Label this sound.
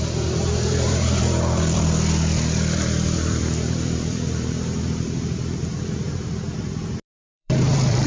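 vehicle engine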